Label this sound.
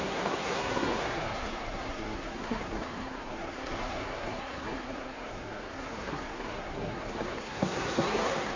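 ocean waves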